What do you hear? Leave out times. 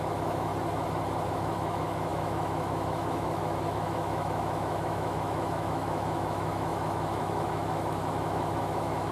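Diesel railcar engine idling with a steady hum of several tones.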